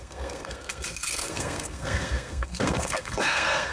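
Irregular knocks, clatter and scuffing inside an aluminium fishing boat as a caught fish on a lip-grip is handled and lifted.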